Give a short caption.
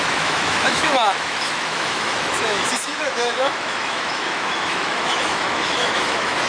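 Busy city street ambience: a steady wash of traffic noise and indistinct voices of people nearby, with scattered small knocks and clicks.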